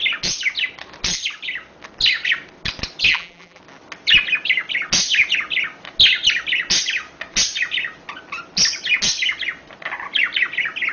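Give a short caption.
A mating pair of budgerigars chattering: quick runs of short, high chirps that go on almost without a break, with only brief pauses.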